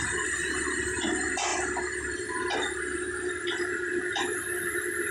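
Backhoe engine running steadily with a held hydraulic whine while its bucket works a steel sheet pile off the trailer. Sharp metal clanks come several times, and near the end a loud grinding scrape of steel on steel as the pile slides across the others.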